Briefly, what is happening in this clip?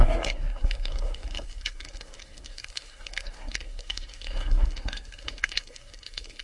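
Muffled underwater sound of water rushing and sloshing around a camera, with many small knocks and clicks.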